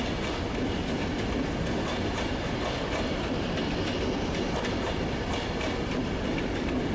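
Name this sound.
train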